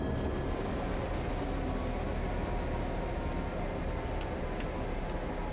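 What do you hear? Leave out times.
Airbus tour helicopter's turbine and rotor running steadily, heard from inside the cabin as it sets down.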